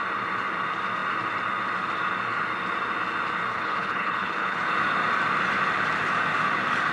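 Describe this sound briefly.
HO scale model trains running on the layout.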